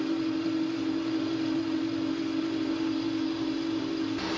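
Hydraulic oil press's electric motor and hydraulic pump running with a steady hum, one strong tone held throughout. A burst of hiss joins near the end.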